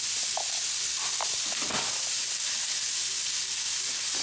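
Food sizzling steadily as it fries in a pan, with a few light clicks from utensils about half a second, one and a half and two seconds in.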